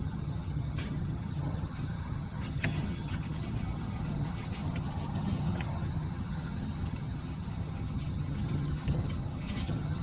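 Pencil writing on paper: faint, scattered scratching strokes as a word is written out.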